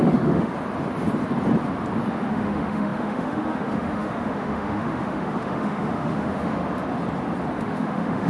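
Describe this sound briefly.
City road traffic with a vehicle engine running nearby, heard as a steady rumble.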